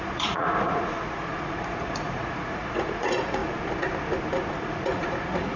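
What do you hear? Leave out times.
Hand tools being picked up and handled: a handful of separate light clicks and taps.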